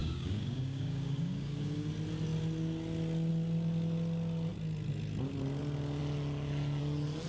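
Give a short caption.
Engines of several stock compact demolition-derby cars running and revving at once, their pitches repeatedly rising and falling as the cars drive and ram each other.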